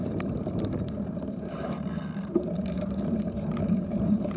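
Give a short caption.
Cyclocross bike ridden over rough grass: a steady rumble of tyres and wind.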